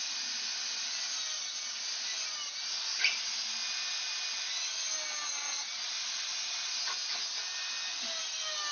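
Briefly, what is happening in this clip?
Angle grinder cutting along the edge of floor tiles.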